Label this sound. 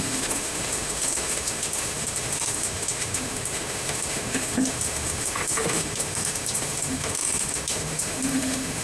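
hand tools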